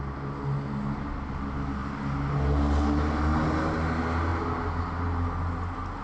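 An engine hum with a few steady tones that swells to its loudest about two and a half seconds in, then slowly fades, like a vehicle passing.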